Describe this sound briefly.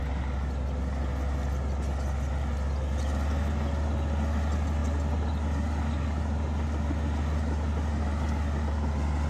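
Diesel engine of heavy earthmoving machinery running with a steady low drone.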